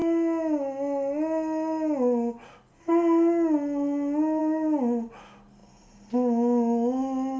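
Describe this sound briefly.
A man's voice singing long wordless vowel tones.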